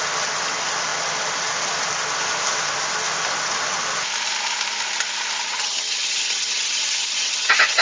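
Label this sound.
frying food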